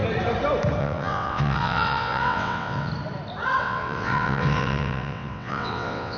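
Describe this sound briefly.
Basketball game in a gym: a ball bouncing on the hardwood floor amid players' and spectators' voices.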